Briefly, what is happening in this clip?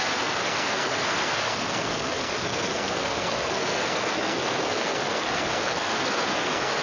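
Steady, loud rushing noise of a helicopter in flight, engine, rotor and wind noise blended into an even hiss.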